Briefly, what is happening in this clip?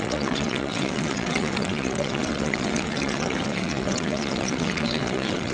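GE dishwasher running mid-cycle: a steady rush and splash of water sprayed through the tub, with a low hum underneath.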